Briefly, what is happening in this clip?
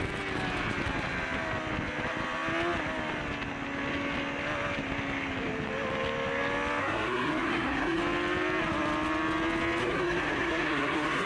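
Kawasaki ZXR400 race bike's inline-four engine with a Pipewerx exhaust, heard from on board at racing speed.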